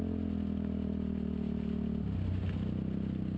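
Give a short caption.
85cc two-stroke dirt bike engine running under changing throttle, its pitch stepping up and down several times.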